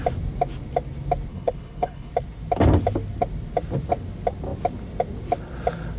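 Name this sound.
turn signal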